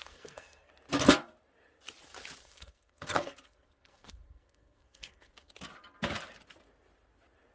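Old firewood logs and loose bark being handled in a pile of dry leaves: a string of separate sharp cracks, knocks and rustles, the loudest about a second in.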